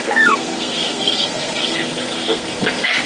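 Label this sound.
puppy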